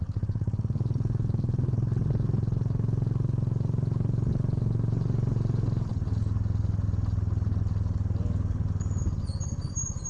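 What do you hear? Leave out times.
Motorcycle engine running steadily while riding along, its note dipping and picking up again a few times.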